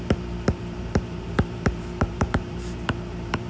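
Stylus tip tapping and clicking on a tablet's glass screen while handwriting, about a dozen sharp, irregularly spaced ticks. A faint steady electrical hum lies underneath.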